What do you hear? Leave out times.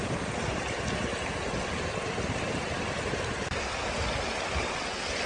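Shallow, rocky stream running with a steady rush of water, with uneven low rumbling underneath.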